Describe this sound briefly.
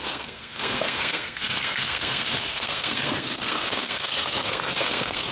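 Dry reeds and dead grass rustling and crackling without pause as they are pushed through and trampled.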